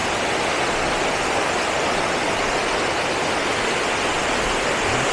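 Steady rush of a waterfall and the creek cascading over rocks at its base, heard up close.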